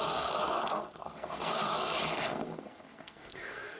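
Water running into a cup at the kitchen sink, tailing off about a second in. About half a second later comes a second-long scraping sound as the drink is made up.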